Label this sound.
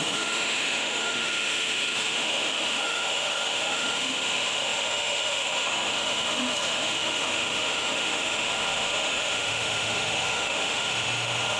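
power saw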